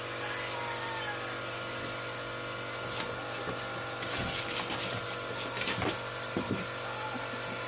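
Steady machine hum with several fixed tones, like a household appliance running, with a few light clicks and taps as a cat plays on a tile floor, clearest about five and a half to six and a half seconds in.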